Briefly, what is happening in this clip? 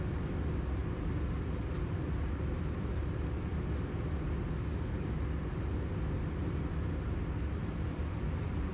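Steady in-cabin noise of an Airbus A320 with CFM56-5B engines at descent: a deep, even rumble of airflow and engines with a low steady hum over it.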